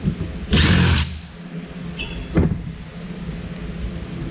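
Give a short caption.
Cordless DeWalt impact driver running in short bursts as it backs screws out of a steel server chassis.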